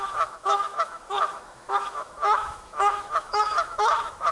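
Canada geese honking over and over, a few calls a second, with no break.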